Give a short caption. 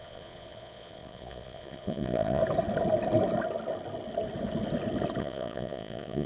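Scuba regulator exhaust bubbles from a diver's exhalations, heard underwater.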